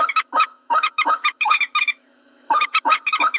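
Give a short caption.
Common moorhen lure-call recording.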